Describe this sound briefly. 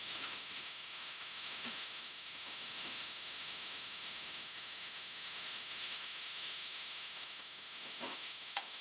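Cubes of pork belly sizzling steadily in hot fat in a nonstick frying pan, with scattered light clicks of chopsticks turning the pieces.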